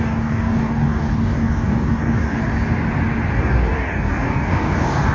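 Road traffic noise: vehicles running steadily, with a low hum that stops about three and a half seconds in. A car passes on the road near the end.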